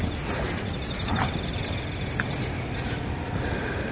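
Insects chirping in a steady, high-pitched pulsing trill, with a couple of faint soft clicks.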